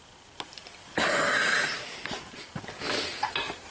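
A short cough about a second in, followed by a few light clicks and taps of a small metal part being fitted against the snow cone machine's base.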